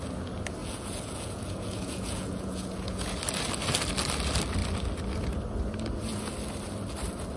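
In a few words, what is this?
wind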